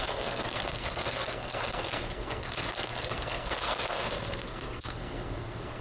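Plastic bags crinkling as they are handled and pulled from packaging, with one sharp snap a little before five seconds in.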